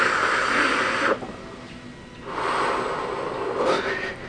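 A man drawing on a cigar with a breathy, airy draw, then after a short pause blowing the smoke out in a long exhale.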